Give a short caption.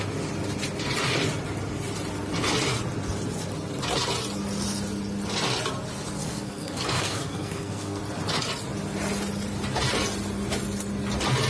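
Cup-filler pouch packaging machine running.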